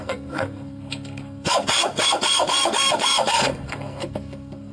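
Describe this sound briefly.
Hand wrenches working the bolts of a car's front disc brake caliper: scattered metallic clicks and knocks of tools on the bolts.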